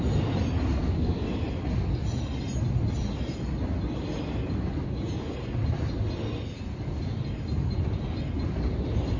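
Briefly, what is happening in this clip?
Double-stack intermodal freight train's well cars rolling past at speed, steel wheels rumbling and clattering steadily over the rails.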